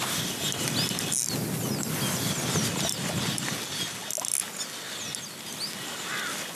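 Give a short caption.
Spinning reel's drag giving short zips as a hooked fish pulls line during the fight.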